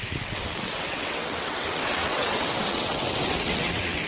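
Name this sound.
waves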